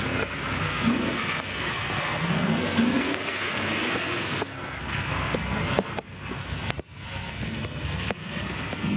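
BMW 4.0-litre V8 swapped into a Mazda RX-8, revving hard and repeatedly, its pitch rising and falling as the throttle is worked on and off. About six to seven seconds in the engine falls back briefly, then climbs again in a long rising pull as the car accelerates.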